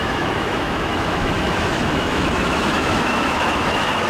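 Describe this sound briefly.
Airbus A340-300's four CFM56 jet engines running at low thrust with a steady whine as it taxis onto the runway.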